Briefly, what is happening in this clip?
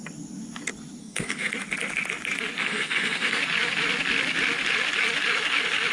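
Baitcasting fishing reel: a few light clicks as it is handled.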